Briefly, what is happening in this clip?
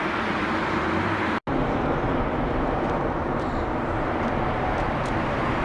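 The twin GE90 jet engines of a taxiing Boeing 777-300ER airliner, a loud, steady rush.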